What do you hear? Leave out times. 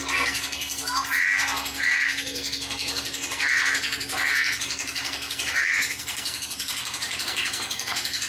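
Whiteboard marker squeaking on the board as words are written: about a dozen short squeaks, often in pairs.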